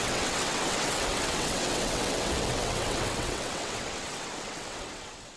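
A steady rushing noise with no tune or beat. It swells slightly in the middle and then fades away toward the end.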